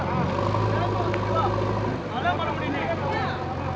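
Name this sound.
diesel engine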